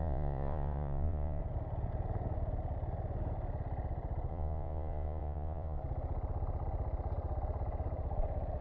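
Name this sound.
motorcycle engine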